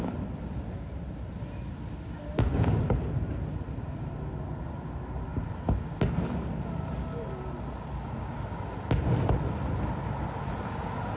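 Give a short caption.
Aerial fireworks shells bursting in the distance.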